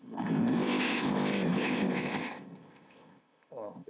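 Office chair on caster wheels rolled across a hard floor: a loud rattling rumble for about two and a half seconds that fades out.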